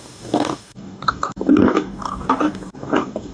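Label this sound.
chalk eating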